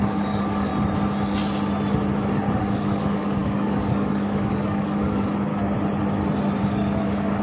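A steady low background hum with a constant tone, joined by a few faint light clicks.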